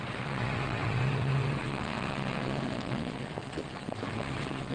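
Car-transporter truck's engine running as it drives off down the street, a steady low drone that swells around a second in, over road and wind noise.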